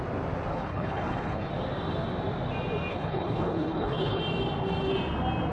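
Steady outdoor background noise of road traffic rumble, with faint distant voices now and then.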